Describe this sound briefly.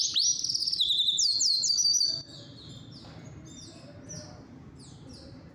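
Yorkshire canary singing in two long bouts of rapid trills and rolls.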